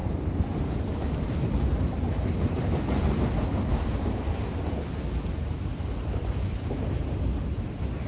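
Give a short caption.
Freight train of enclosed autorack cars rolling past: a steady, loud rumble of steel wheels on the rails with a run of clicks and clatter from the wheels and couplings.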